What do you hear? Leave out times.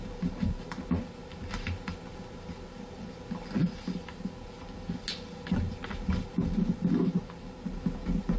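A sheet of paper being folded and creased by hand on a tabletop: irregular rustles, crinkles and soft taps as fingers press the folds flat, with a few sharper clicks.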